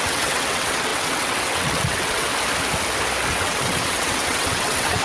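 Shallow creek water running over rocks: a steady rush of flowing water.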